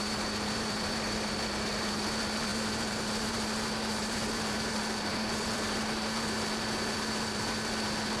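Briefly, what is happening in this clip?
Radio-controlled model airplane's motor and propeller running loud and close, as heard from a camera mounted on the plane.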